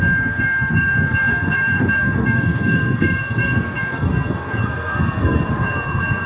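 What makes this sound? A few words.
train horn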